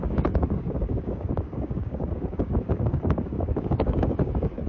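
Casablanca Four Seasons III ceiling fan running, its blade draft buffeting the microphone as a loud, steady wind rumble with scattered light clicks.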